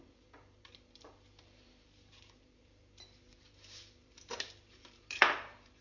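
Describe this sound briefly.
Scattered clinks and knocks of kitchen vessels, a steel mixer-grinder jar among them, being handled and set down on a countertop.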